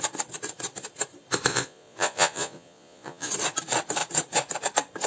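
Metal spoon scraping and clicking against a stainless steel saucepan while stirring a gritty, drying soil sample: quick scrapes several times a second, with a short lull about halfway.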